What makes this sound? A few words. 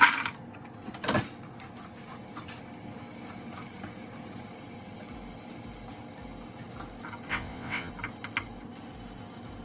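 plastic bag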